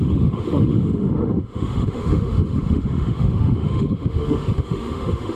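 Wind buffeting the microphone: a loud, uneven low rumble that briefly drops out just before one and a half seconds in.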